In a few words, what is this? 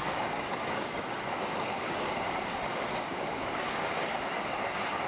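passenger train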